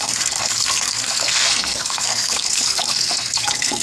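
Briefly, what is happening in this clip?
Water running from an outdoor spigot into a plastic bucket, splashing.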